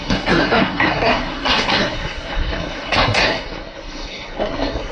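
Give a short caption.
Tokyo Metro Fukutoshin Line commuter train running past a station platform, its wheels clattering over the rail joints in a dense string of clicks over a rumble.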